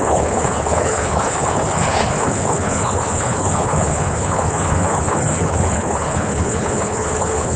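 Insects chirring steadily in one unbroken high-pitched drone, with a low rumble underneath.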